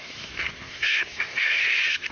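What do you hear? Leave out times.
Wind and rushing water on a racing yacht under way in rough open sea: gusting wind buffets the microphone while water hisses past the hull, with spray hitting the camera. The rush swells and eases in surges.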